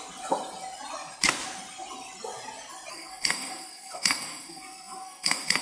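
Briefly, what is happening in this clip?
Computer mouse clicking.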